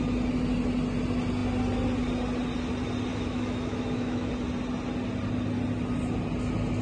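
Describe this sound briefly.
Caterpillar 312D excavator's diesel engine running steadily while the machine is worked.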